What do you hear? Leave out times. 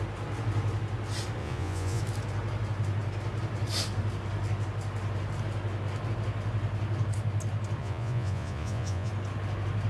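Steady low hum.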